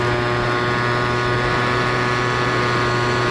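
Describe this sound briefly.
Steady electrical hum with a stack of steady overtones, from the FPV flying wing's electric power system and video link in level cruise; the pitch drifts only slightly.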